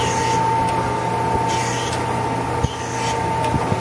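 Acer AGS1224 AHD automatic hydraulic surface grinder running: a steady whine over a low hum, with a soft hiss that comes back about every second and a half.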